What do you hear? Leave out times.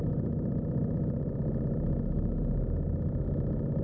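A vehicle engine idling steadily close by: an even, unbroken low drone.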